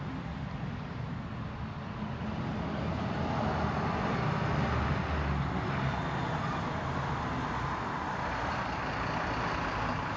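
Diesel engine of a Mercedes-Benz fire service turntable ladder truck pulling out and approaching, growing louder about three seconds in.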